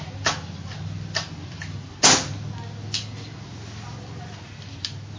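CO2 airgun's action worked by hand: several metallic clicks and one loud, sharp snap about two seconds in.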